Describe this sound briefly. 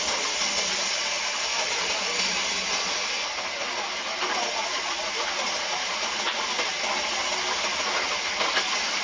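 Large wheel band saw running and ripping timber, a steady hiss of the blade cutting through the wood; the hiss changes tone a few times as the cut goes on.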